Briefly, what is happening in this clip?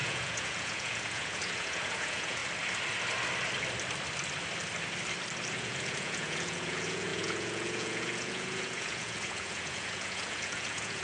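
Heavy rain pouring down steadily, an even hiss with scattered sharp ticks of single drops.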